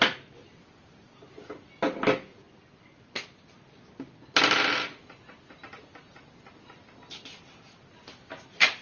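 Sheet of paper being handled, folded and unfolded on a desk, heard as five short rustles and a click. The longest rustle comes about four and a half seconds in.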